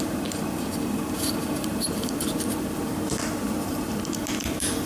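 Small plastic clicks and taps of a Lego pneumatic cylinder's parts being turned over and handled, coming quicker in the last second or so and ending in a sharper click.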